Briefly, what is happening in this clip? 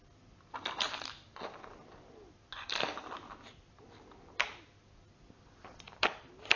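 Steel drill bits handled in a 3D-printed PLA drill holder.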